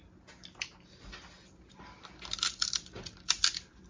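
Crab shells being handled and cracked: a run of small sharp clicks and crackles, busiest from about two and a half seconds in to near the end.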